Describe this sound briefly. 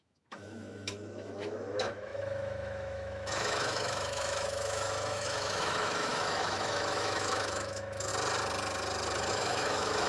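Axminster Trade slow-speed bench grinder switched on.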